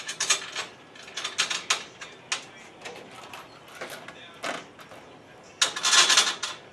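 Small steel hardware (bolts, washers and nuts) clicking and clinking as it is handled in a parts tray and fitted through the truck bed's wood, in irregular sharp clicks. About five and a half seconds in comes a longer rattling clatter.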